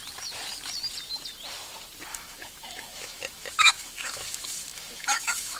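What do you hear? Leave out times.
Wild boar sow and striped piglets grunting faintly as they root and feed in the mud, with soft rustling throughout.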